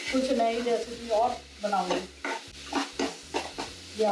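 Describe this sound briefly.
A metal spatula stirring and scraping a thick onion-tomato masala around a metal kadai, with the masala sizzling in hot oil. Many irregular scrapes come over the steady sizzle. This is the masala being fried until the oil separates.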